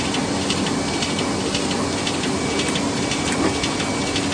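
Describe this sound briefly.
Ryobi 1050 sheetfed offset printing press running, its inked rollers turning. A steady mechanical clatter with fast, regular clicking throughout.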